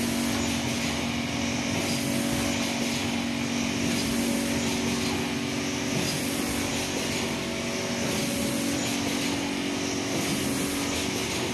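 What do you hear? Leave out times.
Blacksmith fully automatic woven PP sack cutting and stitching machine running.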